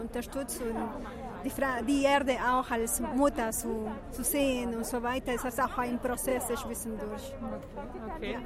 outside the VHS, Platz der Deutschen Einheit, Hamm, Germany - Amanda Luna zum Klimakampf indigener Frauen in Peru
“Violence against women” locally and in other countries, this was the alarm raising topic of the evening. A fire alarm went off and cut the already pandemic-style brief event further but, luckily, the mic was at hand for a spontaneous live interview with the last presenter in front of the building, while the fire brigade marched in…